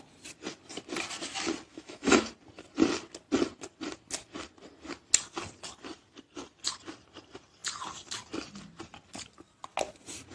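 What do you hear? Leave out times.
Powdery white ice being crunched and chewed in the mouth: a continuous, irregular run of small crisp crunches.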